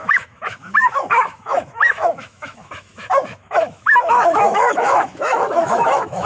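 Pit bull-type dogs barking and yelping over and over in short calls, getting denser and louder about three and a half seconds in.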